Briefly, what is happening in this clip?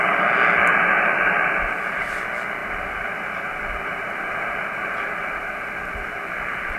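Power line noise heard as a steady hiss of static through a Yaesu FTDX101D HF receiver on 20 m upper sideband.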